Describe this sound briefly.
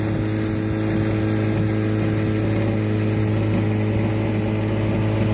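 A small aluminium boat's motor running steadily under way, holding one even pitch with no change in speed.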